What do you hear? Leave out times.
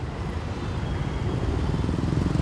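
Heavy, slow-moving city road traffic: the mixed engines of auto-rickshaws, scooters, motorcycles and cars running in a steady rumble.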